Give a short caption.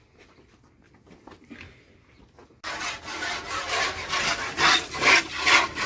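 A cow being milked by hand.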